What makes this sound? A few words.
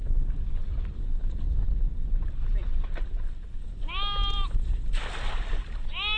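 sheep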